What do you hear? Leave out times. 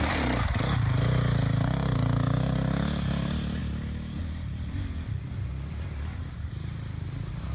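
Dirt bike engines revving up and down, getting louder and fading as bikes come close and move off.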